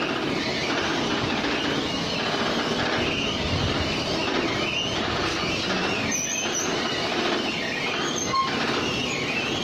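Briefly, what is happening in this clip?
Automatic wall-rendering machine running as it plasters the wall: a steady mechanical noise with a wavering high squeal that rises and falls, and a few brief short tones.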